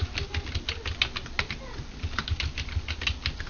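Computer keyboard typing: a quick, even run of faint key clicks, about five or six a second, as a password is typed in.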